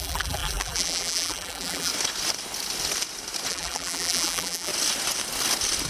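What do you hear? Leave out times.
Skis sliding over packed snow, a continuous crackling hiss, as two mastiffs tow the skier.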